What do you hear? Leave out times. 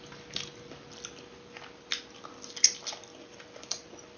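Close-miked eating with the hands: biting and chewing pieces of chicken from a spicy chicken curry.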